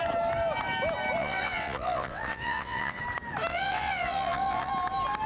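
A New Year fireworks display: many overlapping whistling fireworks, some held and some gliding up and down, over a spatter of sharp bangs and crackles, with crowd voices underneath.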